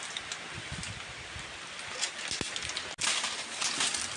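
Dry nipa palm fronds and fallen leaves rustling and crackling as someone pushes through the thicket, with a dull knock about two and a half seconds in.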